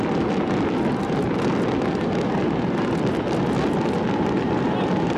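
Large crowd chatter: a steady, dense din of many voices talking at once, with no loud bangs.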